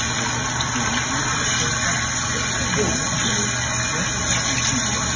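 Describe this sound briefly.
Water running steadily from a salon shampoo-bowl sprayer hose and splashing through wet hair into the sink as the hair is rinsed.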